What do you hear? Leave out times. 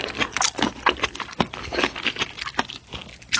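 Close-up mouth sounds of someone chewing and biting scallop meat, a Yesso scallop: a steady run of short, irregular wet clicks.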